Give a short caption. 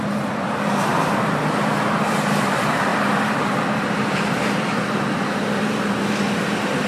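A metal spatula clicking and scraping on a flat-top griddle while a paper wrapper rustles.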